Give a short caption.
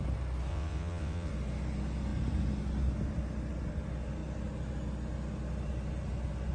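Ferrari California T's twin-turbo V8 idling steadily.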